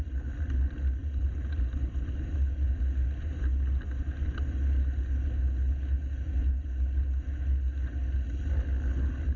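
Wind buffeting the microphone of a camera on a moving bicycle: a loud, steady low rumble with a fainter hiss of road noise above it.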